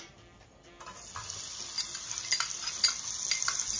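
Diced red onion hitting hot olive oil in a pot and sizzling, starting about a second in, with several sharp clicks and pops over the hiss.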